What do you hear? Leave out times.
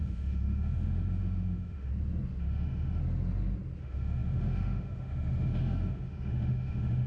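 Mack truck's 500 hp Cummins ISX inline-six diesel running at low revs as the truck creeps forward, its straight-piped exhaust rumbling with small swells.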